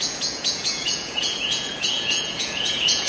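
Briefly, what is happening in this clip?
Birds chirping and calling.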